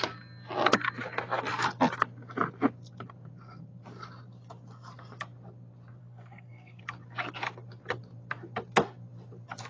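Scattered short scrapes, rubs and clicks from a person moving about and handling a large inflatable vinyl horse, with a steady low hum underneath.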